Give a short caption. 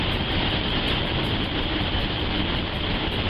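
Steamed pork buns (bao) sizzling as they go into a hot oiled pan, over a steady low rumble of kitchen machinery.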